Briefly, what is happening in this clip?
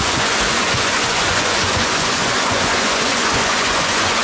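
A snowmelt-fed mountain stream rushing and splashing over mossy rocks in small cascades, a steady even rush.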